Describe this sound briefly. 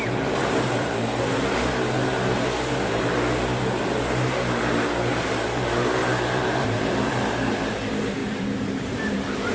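Dirt bike engines running steadily inside a steel mesh globe of death, the pitch rising and falling a little as the motorcycles circle.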